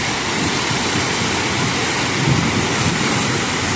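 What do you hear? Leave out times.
A bus driving through floodwater on a street: a steady rush of displaced water with engine and traffic noise.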